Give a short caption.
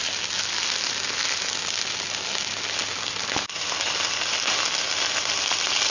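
Avocado pancake batter frying in oil in a nonstick frying pan: a steady high sizzle with scattered small crackles and pops.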